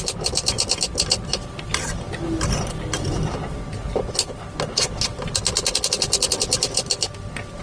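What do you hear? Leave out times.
Chef's knife chopping a peeled potato into thin pieces on a slate cutting board, the blade striking the stone with each stroke.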